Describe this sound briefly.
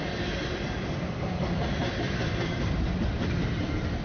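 Double-stack container well cars of an intermodal freight train rolling past close by: a steady rumble of steel wheels on rail with clicking over the joints and faint thin squeals at times.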